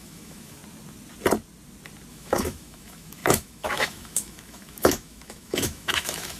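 Soft, glossy slime being pressed and squeezed by hand, giving a series of sharp pops and clicks. The pops come roughly once a second from about one and a half seconds in, with a quicker run of them in the middle.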